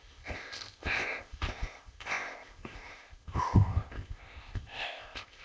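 A man breathing hard and fast, a breath roughly every half second, heaving from the effort of a steep uphill climb under a heavy backpack. One breath about three and a half seconds in is louder than the rest.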